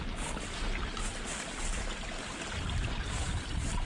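Small, shallow forest stream flowing and trickling as a steady rush of water, with an uneven low rumble underneath that grows stronger in the second half.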